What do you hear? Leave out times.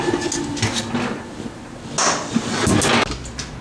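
Metal baking sheet sliding onto an oven's wire rack.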